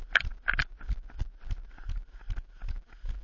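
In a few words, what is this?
footsteps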